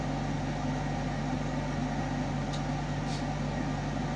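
A steady low hum with several fixed low tones, unchanging throughout, with two faint short high ticks about three seconds in.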